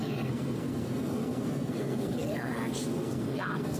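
Steady low drone of airliner cabin noise, engines and airflow, holding an even level throughout. A voice comes through briefly a couple of times in the second half.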